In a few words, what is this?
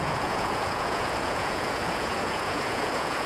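creek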